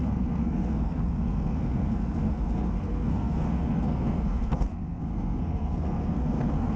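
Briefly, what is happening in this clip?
Wind rushing over the microphone of a camera on a moving road bike, with tyre and road noise, a steady low rumble.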